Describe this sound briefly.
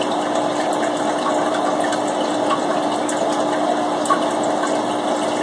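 Aquarium water bubbling and splashing where a stream of air bubbles breaks the surface, over a steady low pump hum.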